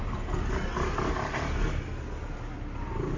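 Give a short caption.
City street traffic noise.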